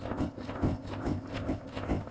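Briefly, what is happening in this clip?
A 6 hp Sundiesel O Type hit-and-miss diesel engine, built by H.V. McKay around 1923–24, running with a regular rhythmic beat.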